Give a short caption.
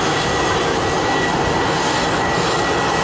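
Airbus A320-214's CFM56 jet engines running at steady low taxi power: an even rush of engine noise with several steady tones held over it, neither rising nor falling.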